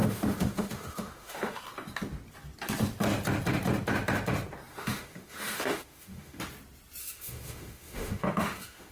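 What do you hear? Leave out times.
Clicks, taps and knocks of pour-over coffee gear being handled: a clear plastic dripper and paper filter set out, ground coffee tapped out of an electric coffee grinder into the filter, and the dripper set onto a cup. The sound comes in several bursts.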